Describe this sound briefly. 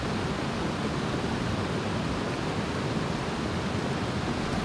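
River water rushing steadily, a continuous hiss of flowing water.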